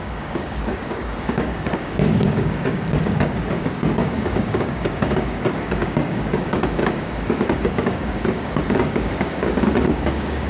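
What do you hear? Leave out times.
Aerial firework shells bursting at a distance.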